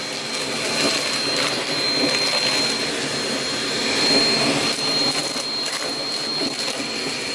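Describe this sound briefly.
Upright vacuum cleaner running with a steady high whine.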